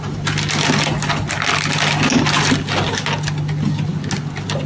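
Clear plastic bags and tubing being handled: crinkling and clicking of plastic, busiest in the first three seconds, over a steady low hum.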